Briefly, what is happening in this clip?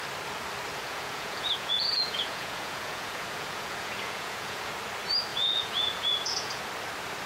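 Blue-and-white flycatcher singing.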